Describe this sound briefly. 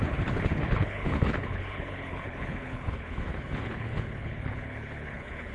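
Motorcycle engine running under way, its note rising and falling as the throttle is rolled on and off, with wind and road noise and occasional bumps on the bike-mounted microphone.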